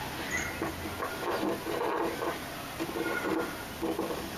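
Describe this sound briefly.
Smoky quartz crystal cluster turned over by hand on a tabletop: scattered clicks, taps and scraping of stone and fingers against the table.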